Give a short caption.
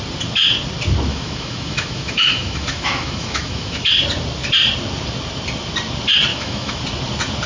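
Pacific parrotlet chirping.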